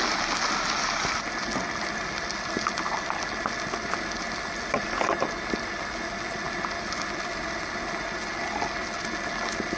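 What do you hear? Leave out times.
Steady hiss of a pot cooking on a camp stove.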